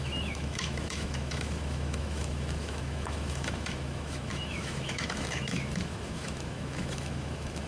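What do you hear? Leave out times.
Scattered plastic clicks and taps as a Camco Power Grip 30-amp locking plug is pushed and twisted into an RV's power inlet, over a steady low hum.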